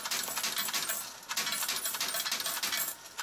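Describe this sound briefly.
Coin-laundry bill changer paying out a run of 500-won coins that clatter into its coin tray, in several bursts with brief pauses between them.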